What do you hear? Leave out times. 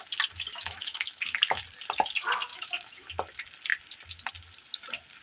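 Turon deep-frying in hot oil in a wok: the oil sizzles and crackles with many small pops.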